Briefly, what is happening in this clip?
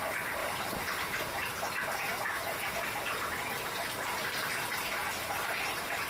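Cat eating from a small bowl: a steady run of small, quick clicks and smacks of chewing.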